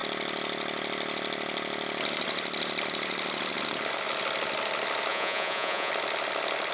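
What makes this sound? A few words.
rotary engine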